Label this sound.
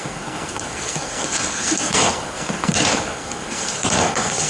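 floor taps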